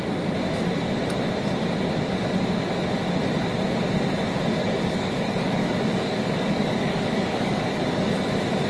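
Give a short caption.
Steady cabin noise inside an Embraer 190 airliner moving slowly on the ground: its turbofan engines run at low power under the rush of the air conditioning.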